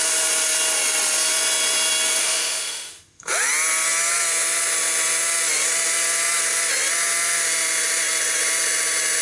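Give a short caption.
Stihl MSA 200 battery-powered chainsaw cutting through a large oak log: a steady electric motor whine over the noise of the chain in the wood, its pitch sagging slightly now and then under load.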